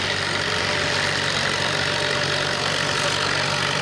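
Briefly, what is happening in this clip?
Classic pulling tractor's engine running steadily under heavy load as it drags a weighted pulling sled down the track.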